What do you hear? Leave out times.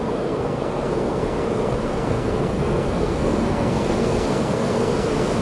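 Taiwan High Speed Rail 700T train running into an underground station platform and slowing.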